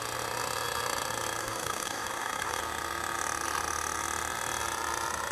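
Radio-control flying-saucer model aircraft in flight, its motor and propeller running steadily with a high whine of several tones that drift slightly in pitch.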